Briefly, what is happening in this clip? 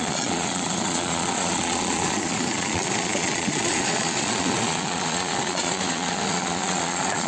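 Diesel engine of a Case 770 backhoe loader running under load as it works its front bucket through dry soil.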